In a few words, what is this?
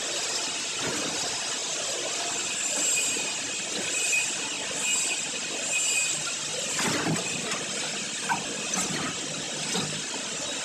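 packaging machine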